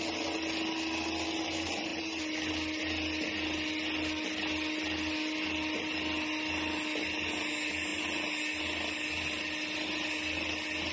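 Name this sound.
hand mixer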